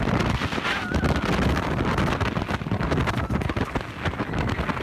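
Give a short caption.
Wind rushing over a phone's microphone on a moving roller coaster, with the train's low rumble on the track; loud and steady.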